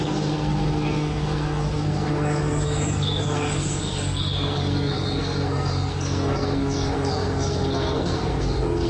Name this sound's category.
Soundscapes > Nature